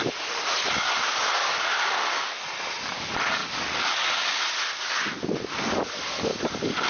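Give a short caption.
Rushing hiss of skiing on a packed-snow piste: skis scraping over the snow mixed with wind buffeting the microphone, swelling and fading repeatedly.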